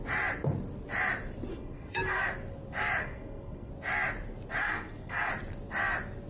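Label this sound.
crow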